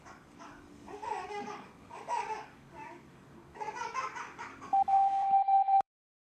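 A baby laughing and babbling. Near the end comes a steady tone lasting about a second, and then the sound cuts off suddenly.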